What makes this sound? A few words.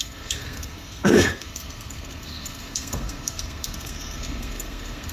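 cough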